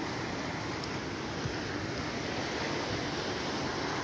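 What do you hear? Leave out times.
Swollen, muddy floodwater rushing steadily down a concrete-walled stream channel after heavy rain, a constant churning water noise.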